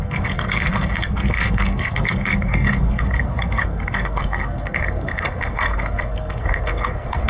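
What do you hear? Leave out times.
Cats crunching dry kibble from a plastic tray: a rapid, irregular clatter of chewing and pellets clicking against the plastic, over a steady low rumble.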